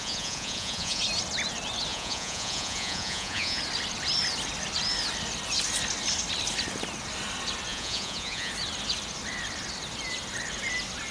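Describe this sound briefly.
Many songbirds singing over one another: a steady chorus of quick high chirps and whistles.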